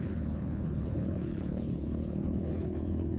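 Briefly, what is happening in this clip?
Honda CRF250R motocross bike's single-cylinder four-stroke engine being ridden hard, its pitch rising and falling over and over with the throttle and gear changes.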